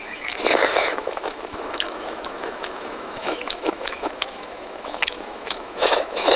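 Close-miked eating sounds of a person eating rice and fish curry by hand: chewing with scattered sharp mouth clicks, and two short rustling stretches, around a second in and near the end.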